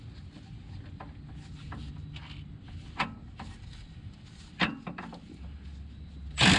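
Hand tools clicking and knocking on a rack-and-pinion mounting bolt under a car as it is loosened, a few separate sharp clicks over a low steady background, with a short loud noisy burst near the end.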